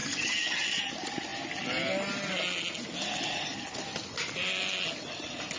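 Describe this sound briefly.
A flock of sheep bleating, one call after another and some overlapping.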